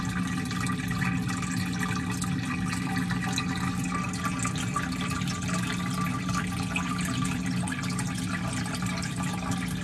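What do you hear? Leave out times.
Aquarium hang-on-back filter pouring water back into the turtle tank: steady splashing and trickling, over a low hum.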